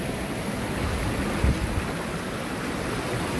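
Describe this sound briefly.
Stream water rushing steadily over a low stepped stone weir and around stepping stones.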